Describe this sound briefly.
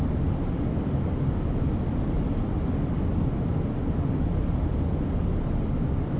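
Steady low rumbling room noise with no speech, even throughout, like ventilation or air-conditioning noise picked up by the talk's microphone.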